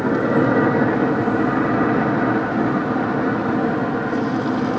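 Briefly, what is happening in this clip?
A steady mechanical drone with no distinct knocks or changes.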